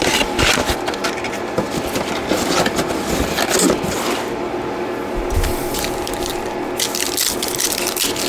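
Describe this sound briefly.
A trading-card box and its foil card packs being opened by hand: irregular crinkling, tearing and crackling of the wrappers, with quieter spells in between.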